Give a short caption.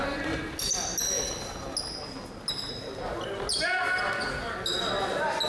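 Basketball game on a hardwood gym floor: the ball bouncing, sneakers squeaking in short high chirps, and players and spectators calling out, all echoing in the gym.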